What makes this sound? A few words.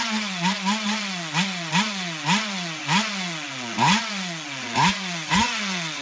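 RC car engine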